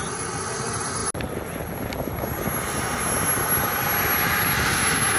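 KingTech K60 model jet turbine in an L-39 Albatross running on the ground: a steady high whine over a rush of exhaust, getting louder about three and a half seconds in. The sound drops out for an instant about a second in.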